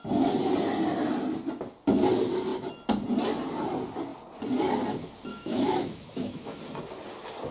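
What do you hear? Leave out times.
Steel wallpaper stripping knife scraping soaked paper off a plastered wall in repeated strokes, the paper tearing away as it lifts. The paste has been softened by three soakings of water, so the paper comes off easily.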